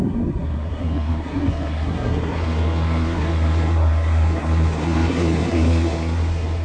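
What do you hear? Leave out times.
A motor vehicle passing out of sight.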